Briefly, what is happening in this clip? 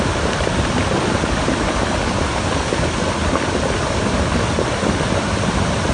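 Large fountain jets spraying up and splashing back down into a reflecting pool: a steady rush of falling water.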